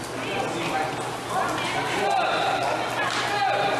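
Several raised voices calling and shouting at a distance across an open football pitch, growing louder from about halfway through.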